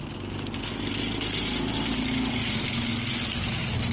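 A car engine running steadily, getting louder from about a second in.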